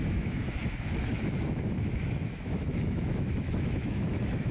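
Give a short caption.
Steady wind buffeting the microphone, with small waves washing in over a pebble shore in a few swells of hiss.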